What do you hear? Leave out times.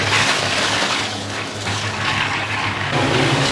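Scraping and clinking of tools spreading and screeding wet concrete for a floor slab, in short takes that change abruptly.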